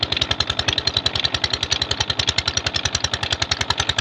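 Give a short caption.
16 hp KAM Peter diesel engine running steadily with an even, rapid exhaust beat, belt-driving a tubewell water pump.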